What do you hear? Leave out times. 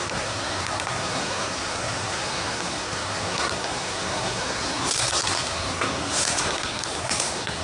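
Dry leaves, twigs and undergrowth crackling as someone moves on foot through winter woods. The crackles are scattered.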